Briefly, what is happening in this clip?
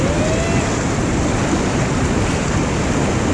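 Whitewater rapids rushing loudly and steadily around a canoe running down them.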